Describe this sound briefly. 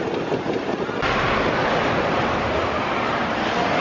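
Giant Dipper wooden roller coaster train running on its track.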